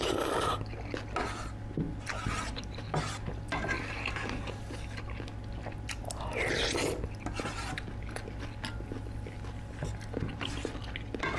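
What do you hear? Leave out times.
Close-miked eating of spicy instant ramyeon.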